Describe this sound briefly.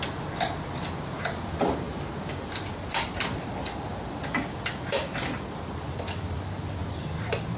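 Small metal parts clicking and tapping irregularly as a choke housing is fitted by hand onto a Holley four-barrel carburettor, over a faint low hum.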